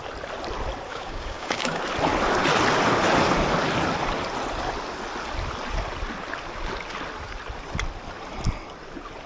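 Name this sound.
ocean waves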